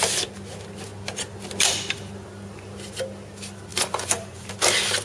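Hot-swap drive tray of a server chassis being handled: a few short sliding scrapes and clicks of the tray and its latch handle, with one sharp click about one and a half seconds in.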